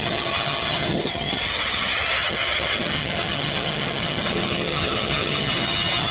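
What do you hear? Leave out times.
Milwaukee M18 FUEL compact band saw (2829), a cordless brushless band saw, running and cutting through half-inch rigid steel conduit: a steady high-toned running sound.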